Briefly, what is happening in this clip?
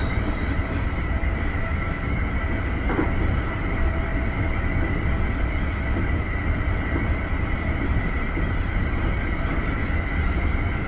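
E231-series electric commuter train running at speed, heard from inside the front car: a steady rumble of wheels on the rails with the steady whine of the traction motors over it.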